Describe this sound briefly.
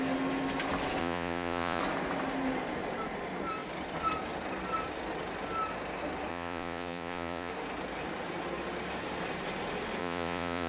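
Karosa C934 bus's Renault MIHR 186 kW diesel engine, heard from inside the passenger cabin while driving.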